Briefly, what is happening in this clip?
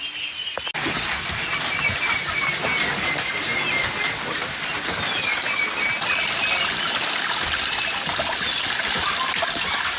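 Outdoor ambience of trickling water, with birds chirping over it in short, repeated high calls.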